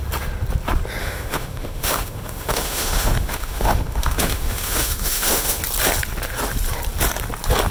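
Footsteps of a person walking, a scatter of irregular soft steps and crunches over a low rumble of phone-handling noise.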